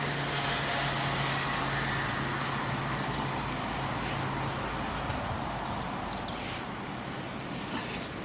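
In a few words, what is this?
camera shutter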